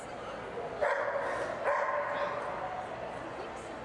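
A Nova Scotia duck tolling retriever gives two loud barks, about a second in and again just before two seconds, each lasting under a second.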